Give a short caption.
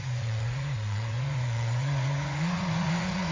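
Off-road SUV engine pulling up a snow-covered track, its revs climbing and dropping again and again.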